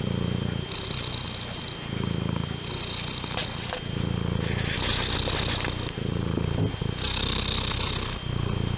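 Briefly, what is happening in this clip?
Domestic cat purring.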